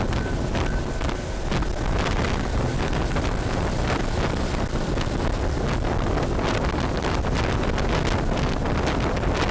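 Wind buffeting the microphone from a moving vehicle, loud and gusty, over a steady low road rumble.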